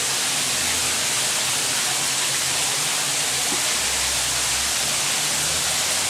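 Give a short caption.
Mineral spring water of a petrifying fountain cascading and trickling over stepped wooden racks of moulds: a steady, even hiss of falling water.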